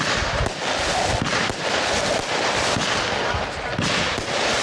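Weco 'Insomnia' firework battery firing: sharp bangs of bursting shells come about twice a second at uneven intervals over a continuous crackle.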